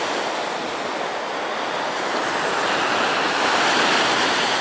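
Ocean surf breaking and washing up a sandy beach, a steady rush of waves that swells to its loudest about four seconds in.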